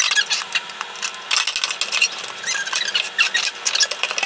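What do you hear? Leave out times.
Wet plastic squeaking and clicking as a filter cartridge is pushed and worked into the socket of a clear plastic water-filter dispenser tank. The sound is a run of short squeaks and small clicks in clusters.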